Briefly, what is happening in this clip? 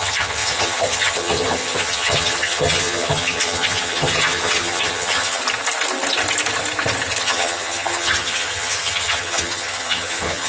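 Masala-coated fish pieces frying in hot oil in a steel kadhai: a steady sizzle with frequent crackling pops.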